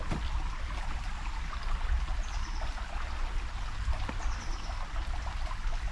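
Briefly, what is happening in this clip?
Shallow creek trickling over stones, a steady watery hiss.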